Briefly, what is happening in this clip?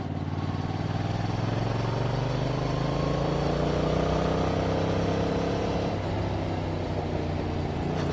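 2021 Yamaha MT-07's 689 cc parallel-twin engine running through its stock exhaust while riding.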